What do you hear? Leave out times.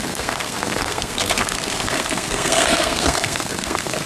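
Snowstorm outdoors.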